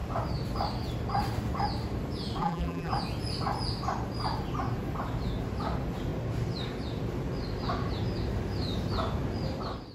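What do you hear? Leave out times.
Small birds chirping in quick runs of short, high notes over a low, steady hum.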